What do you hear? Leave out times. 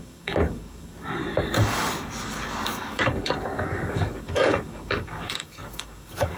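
Paint marker dabbing and scratching on a small painted tile: faint scratchy strokes broken by a handful of sharp little clicks and taps.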